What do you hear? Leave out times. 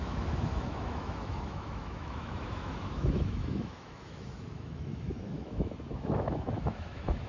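Traffic on a multi-lane city street, cars and vans passing with a few louder swells, under wind rumbling on the microphone.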